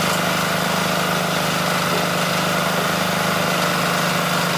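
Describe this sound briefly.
Small engine driving a coconut-husk shredder, running steadily at a constant speed with a steady hum, while husk is fed into the hopper.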